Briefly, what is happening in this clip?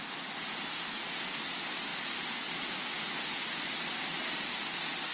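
Heavy thunderstorm downpour with gusting wind through the trees: a steady, even rush of rain.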